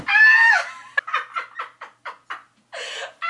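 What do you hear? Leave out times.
A woman laughing.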